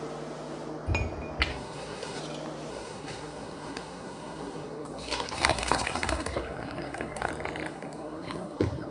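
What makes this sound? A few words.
pouring liquid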